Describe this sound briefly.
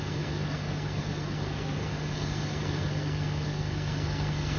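Steady low mechanical hum of room background.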